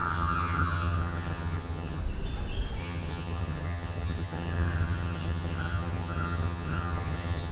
08:30 Film and Television Institute, Pune, India - back garden ambience
operating artist: Sukanta Majumdar